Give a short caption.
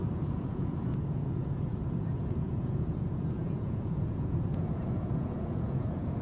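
Steady, low rushing cabin noise inside a Boeing 787 Dreamliner airliner in flight.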